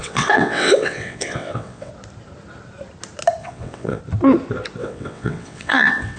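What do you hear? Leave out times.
A boy chewing a hot chili pepper: wet mouth noises and chewing, broken by short irregular gasps and throat sounds at the heat.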